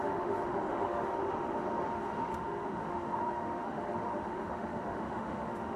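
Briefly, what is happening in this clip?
Singapore MRT East-West Line train heard from inside the carriage while running along the track: a steady rumble of wheels on rail with a faint steady hum underneath.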